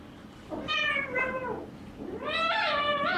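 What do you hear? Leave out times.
Siamese cat meowing and yowling several times during a play fight with a kitten.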